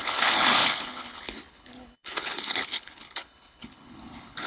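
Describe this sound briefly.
Dry grass and dead stalks rustling, crunching and crackling as they are raked, dragged and pushed into a pile, broken by a few abrupt cuts.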